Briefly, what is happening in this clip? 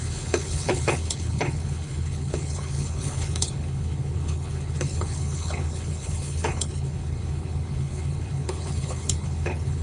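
A metal ladle stirs a pot of boiling jaggery syrup, clinking against the pot now and then. A steady low hum runs underneath. The jaggery has fully melted into the syrup.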